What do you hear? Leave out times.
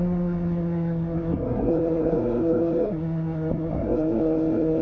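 Kawasaki Z800 inline-four motorcycle engine and exhaust under way.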